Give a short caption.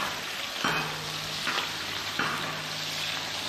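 Slit green chillies frying in hot coconut oil in a large pan.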